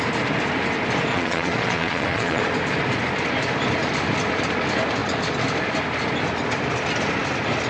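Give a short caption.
Rakovica 60 tractor's diesel engine running steadily while it drives an International B-43 small square baler picking up hay, the baler's pickup and plunger clattering over the engine.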